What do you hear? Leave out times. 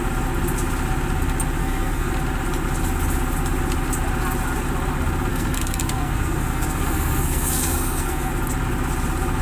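A boat's engine running steadily.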